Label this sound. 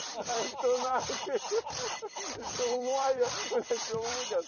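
hand saw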